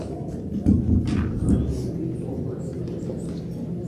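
Microphone handling noise: a few dull bumps and small knocks about a second in, then a steady low room sound.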